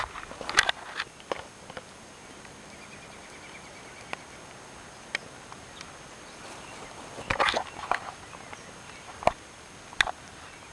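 Scattered scuffs, clicks and rustles on gravelly dirt, clustered at the start and again about seven and a half seconds in, with single sharp ticks in between.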